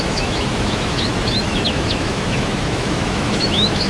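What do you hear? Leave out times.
Forest ambience.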